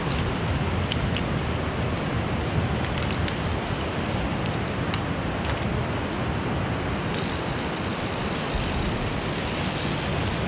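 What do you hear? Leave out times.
Wind buffeting the microphone in a steady low rumble, with occasional short sharp clicks.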